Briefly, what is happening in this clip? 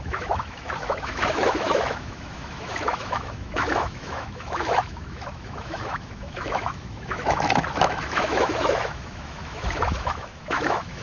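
Small waves lapping at the water's edge in irregular surges.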